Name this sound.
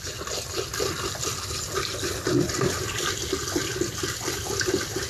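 pouring liquid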